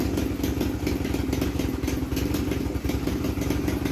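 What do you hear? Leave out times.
Honda CB250 Nighthawk's air-cooled parallel-twin engine idling steadily.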